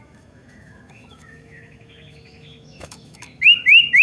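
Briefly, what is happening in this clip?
Caged common iora singing.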